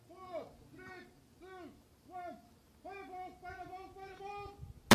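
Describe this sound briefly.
Repeated short shouted calls.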